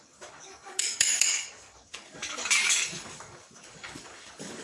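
Farrier's hammer tapping a steel horseshoe on a horse's hoof: three quick metallic taps about a second in, then a louder, longer ringing metal clatter around three seconds in.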